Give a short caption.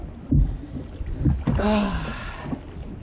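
Long wooden paddles working a small open boat through the water.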